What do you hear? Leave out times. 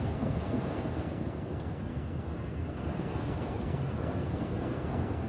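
Autorack freight cars rolling past on the rails: a steady rumble and rattle of steel wheels on track, with faint knocks here and there.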